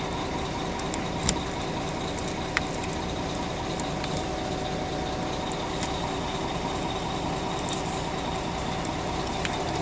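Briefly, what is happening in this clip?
Mercedes-Benz Travego coach's diesel engine idling steadily, with a thin steady high tone over the rumble and a few light clicks.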